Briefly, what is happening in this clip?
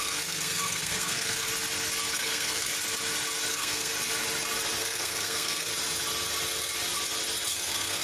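Vibratory bowl feeder running steadily: a constant hum with the dense, hissing rattle of many small steel bicycle-chain pins jostling in the bowl and along its spiral track.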